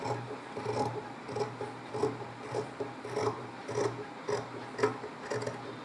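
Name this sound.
scissors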